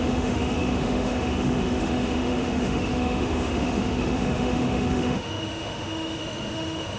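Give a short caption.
Face milling cutter on a large milling machine cutting a thick steel plate.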